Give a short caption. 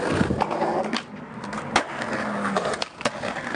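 Skateboard wheels rolling on concrete and asphalt, broken by many sharp clacks of the board's tail popping and the deck landing.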